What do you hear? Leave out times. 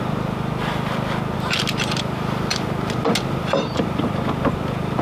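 Wooden planks knocking together as a board is set down on a panel of boards.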